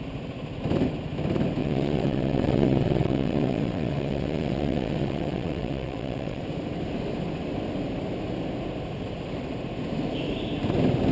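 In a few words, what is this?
go-kart engine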